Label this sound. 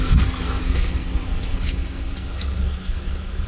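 snowmobile engine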